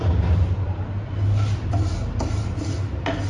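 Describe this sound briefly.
Wooden spatula stirring vermicelli as it roasts in ghee in a non-stick kadai, scraping and rustling with a few sharp taps against the pan, over a low steady hum.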